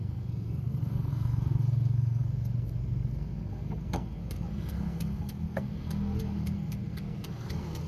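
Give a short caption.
Wooden pestle knocking and grinding in a tall clay mortar as chopped fruit is pounded.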